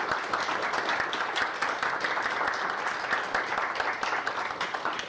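Audience applauding: a dense run of many hands clapping, beginning to thin out near the end.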